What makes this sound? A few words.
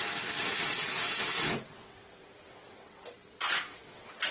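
arc welder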